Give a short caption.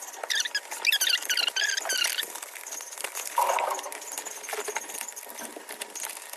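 Plastic packaging being handled and pulled open in sped-up playback: a poly mailer bag and bubble wrap crinkling and rustling, with many small crackles and taps.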